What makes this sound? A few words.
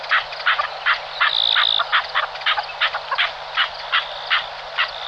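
frog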